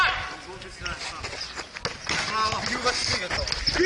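A football being kicked and bouncing on an asphalt court: a few short, sharp thuds, the sharpest about two seconds in. Faint shouting from players can be heard in the distance.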